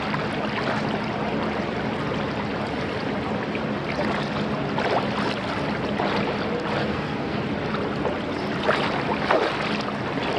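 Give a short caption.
Water splashing and churning right at the microphone as a swimmer strokes through a pool: a steady rushing with frequent sharp splashes.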